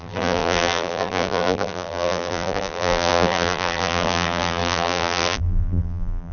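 Ice-fishing sled dragged across crusty snow on the ice: a loud, continuous crunching and scraping that stops abruptly near the end.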